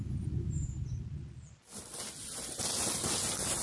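A low background rumble, then, about two seconds in, rustling and crinkling of a plastic sack of pine cones as a hand rummages in it and picks a cone out, loudest about three seconds in.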